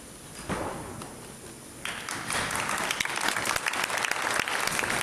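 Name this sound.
applause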